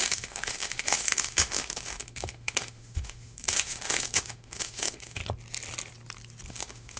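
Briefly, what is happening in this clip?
Foil trading-card pack wrappers crinkling and tearing as packs are ripped open, with cards being shuffled and stacked, in irregular crackly rustles.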